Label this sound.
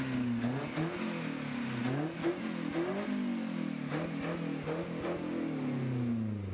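car engine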